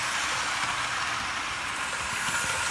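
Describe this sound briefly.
Hornby Flying Scotsman OO-gauge model train running around its track: the small locomotive's motor and wheels on the rails give a steady whir and hiss.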